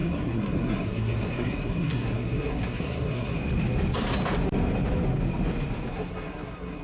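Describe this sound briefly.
Vintage electric tram running along the track, heard from the driver's cab: a steady rumble of wheels and running gear with a faint steady whine and scattered clicks.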